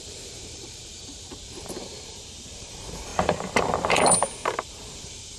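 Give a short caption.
Hand tools and small metal parts being handled at a golf cart carburetor.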